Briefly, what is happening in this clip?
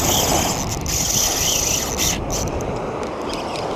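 Wind buffeting the microphone in a steady rush, over small waves washing up on the sand.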